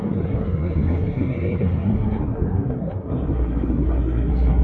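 Traffic rumble of trucks passing close by on a road. It runs steadily and deepens into a heavier low rumble about three seconds in.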